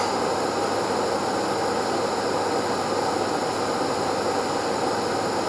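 Steady room noise, an even hiss with a low hum underneath, typical of ventilation or equipment fans running in a meeting room. A faint click comes just after the start.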